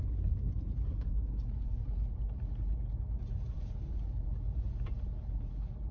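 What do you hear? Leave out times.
Steady low rumble of a car driving on a rough dirt road, heard from inside the cabin: engine and tyre noise.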